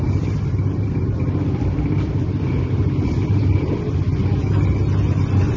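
Steady low rumble of an engine idling.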